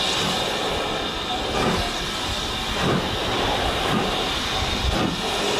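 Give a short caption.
BR Standard Class 4MT 2-6-0 steam locomotive No. 76017 starting away with its train.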